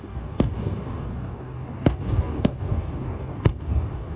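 Fireworks shells bursting overhead: five sharp bangs spread over about four seconds, over a low rumbling background.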